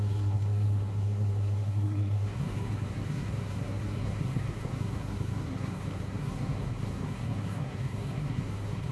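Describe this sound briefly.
MTZ-82 tractor's four-cylinder diesel engine running steadily, heard from the cab.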